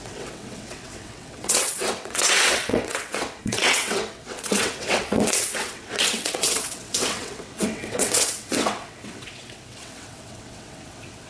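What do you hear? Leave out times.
Elmer's-glue glitter slime being stretched, folded and pressed by hand.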